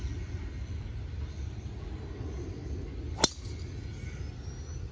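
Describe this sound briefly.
A golf driver striking a ball off a tee.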